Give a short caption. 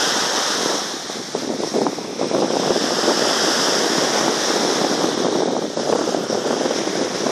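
Waves breaking and washing up a sandy shore, with wind.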